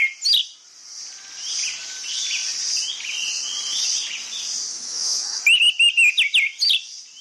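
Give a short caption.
Orange-headed thrush singing.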